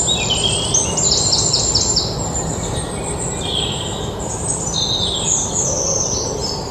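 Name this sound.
bird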